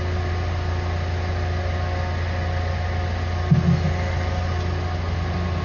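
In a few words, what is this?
garbage truck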